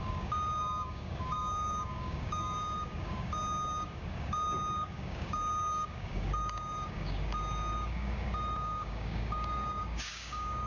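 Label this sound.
backup alarm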